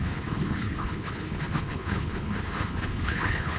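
Pastel pencil scratching faintly across pastel paper in a run of short, soft strokes, laying light grey into a dark area of the drawing.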